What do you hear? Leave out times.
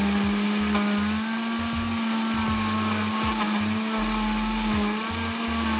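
Countertop blender motor running steadily as it blends Oreo cookies and vanilla ice cream into a shake.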